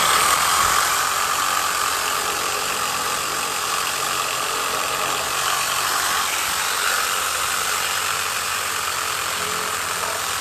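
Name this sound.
power saw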